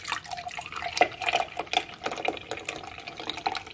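Milk pouring from a carton into a NutriBullet blender cup, with irregular gurgling and splashing.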